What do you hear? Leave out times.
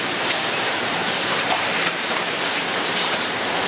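Ice cream stick-bar production machinery running: a steady mechanical din with constant clattering and many sharp, irregular clicks from the chain conveyor and mould trays.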